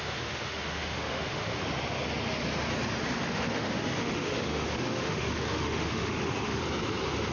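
River water rushing over a low weir: a steady noise that grows louder about two seconds in and then holds.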